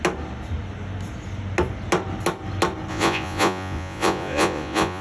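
Hammer striking a truck's brake slack adjuster in sharp, ringing metal-on-metal blows: one strike, a pause, then a quick run of about three strikes a second. The blows are breaking the seal of the old, torn slack adjuster grease boot to pop it out.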